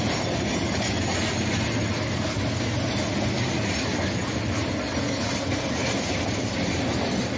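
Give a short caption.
Loaded grain hopper cars of a long freight train rolling past, a steady rumble of steel wheels on rail. Now and then a brief, faint wheel squeal sounds.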